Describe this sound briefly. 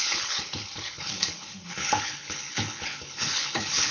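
Wooden spatula stirring and scraping a thick onion-tomato masala with ground chilli and coriander in a ceramic-coated frying pan, over a light sizzle as the spice powders are sautéed to cook off their raw smell.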